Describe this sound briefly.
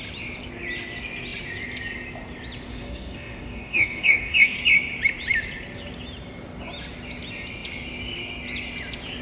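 Wild birds chirping and singing.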